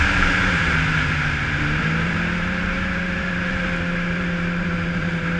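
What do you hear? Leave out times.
Yamaha snowmobile running along a trail, its engine note under a steady high whine.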